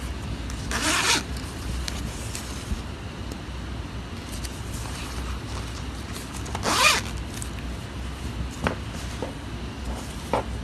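A zipper on a crochet purse zipped three times in quick strokes: about a second in, just past the middle, and near the end. Light handling noise comes between the strokes.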